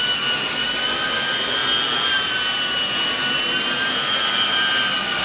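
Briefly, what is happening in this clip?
Truck-mounted hot water extraction machine's vacuum whining and rushing through the hose and rotary carpet cleaning tool as it extracts from carpet.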